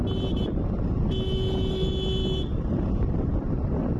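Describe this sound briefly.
Riding on a motorcycle: wind rushing over the microphone and the engine running steadily.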